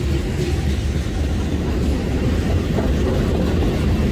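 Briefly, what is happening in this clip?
Freight train of boxcars and covered hoppers rolling steadily past: a continuous rumble of steel wheels on the rails.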